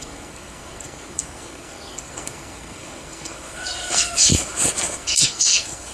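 A knife cutting green chillies: near silence for about four seconds, then a quick run of sharp cuts and scrapes over about two seconds, with one dull knock among them.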